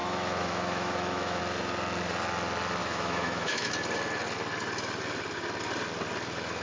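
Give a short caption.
Petrol walk-behind lawn mowers running steadily.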